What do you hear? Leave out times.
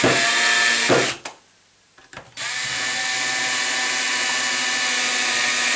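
Cordless drill-driver driving screws into a plastic socket back plate.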